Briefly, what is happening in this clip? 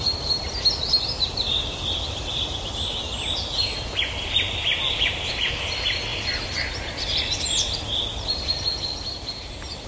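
Several songbirds singing: chirps and a few rapid trills from different birds come and go over a steady low rumble.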